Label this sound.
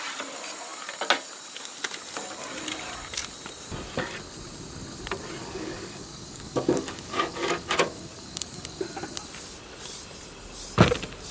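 rooster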